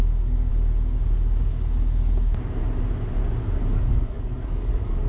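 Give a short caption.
Steady low road and engine noise inside a Suzuki Hustler's cabin on a wet expressway.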